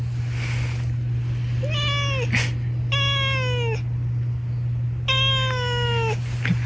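Domestic cat meowing three times while being stroked, each meow drawn out and dropping in pitch at the end, a complaint at being touched. A low steady hum runs underneath and cuts off near the end.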